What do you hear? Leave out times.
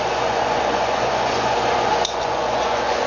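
Steady rushing noise with a faint held tone.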